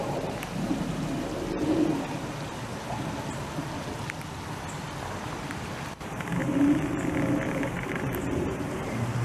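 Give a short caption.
Steady rush of water falling over rocks in a water feature.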